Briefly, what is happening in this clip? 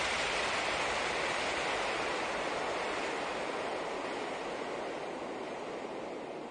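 Steady road and wind noise of a car driving on a paved road, a smooth hiss that slowly fades away.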